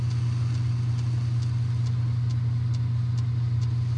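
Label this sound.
metal lathe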